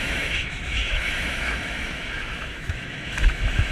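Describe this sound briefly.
Snowboard sliding and carving over groomed snow, a steady hissing scrape that swells and eases with the turns, with wind rumbling on the microphone.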